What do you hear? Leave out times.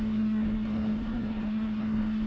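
Space heater running with a steady, even hum.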